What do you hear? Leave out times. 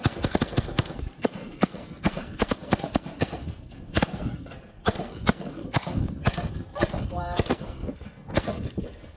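Sustained live fire from several rifles at close range: dozens of shots coming irregularly and often overlapping, with only brief lulls.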